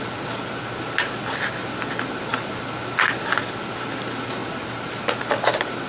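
A few sharp clicks and taps of a Beretta 92FS pistol's grip panel and frame being handled as the panel is worked off. One click comes about a second in, the loudest near the middle, and a small run of clicks near the end.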